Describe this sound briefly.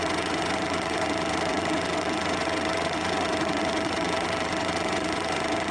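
A cine film projector running: a steady mechanical whirr with a constant tone over it.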